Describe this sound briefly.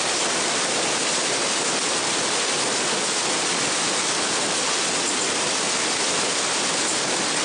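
Hail and heavy rain pouring down in a thunderstorm onto standing water: a dense, steady hiss.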